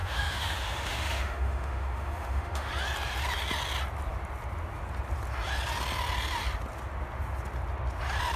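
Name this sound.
RC car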